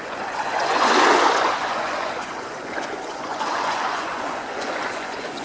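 Small waves of a calm Baltic Sea lapping on a sandy shore, a soft wash that swells up about half a second in and again around three and a half seconds in.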